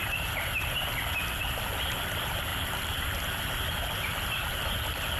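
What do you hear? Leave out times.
Rice-paddy frog chorus.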